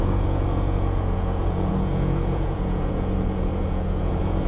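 Motor scooter engine running steadily under load as it pulls up a very steep climb, heard from on board the bike.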